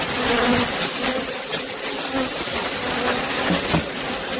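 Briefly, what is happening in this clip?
A swarm of honeybees buzzing steadily over an open hive box as bees are shaken off the comb frames. A few sharp wooden knocks cut through.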